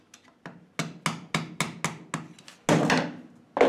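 Hammer tapping a screwdriver against a stuck circlip on a gearbox mainshaft, driving it out of its groove. After a couple of light clicks come about ten sharp, ringing metal strikes, roughly four a second. The last two strikes are the hardest.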